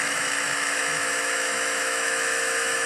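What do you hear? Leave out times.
Spice Group C sports-prototype's racing engine heard onboard under full throttle.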